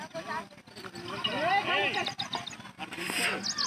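Distant people's voices calling and shouting, too far off to make out words, loudest in the middle. A few quick high bird chirps come near the end.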